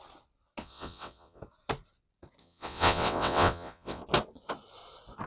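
Paper instruction sheets rustling and crinkling as they are handled and unfolded, in irregular bursts with small crackles, the busiest stretch about halfway through.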